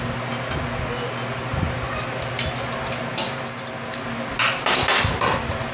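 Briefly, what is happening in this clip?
Metal knife and fork clinking and scraping against a ceramic plate while pieces of bread are cut. The sharp clinks come irregularly.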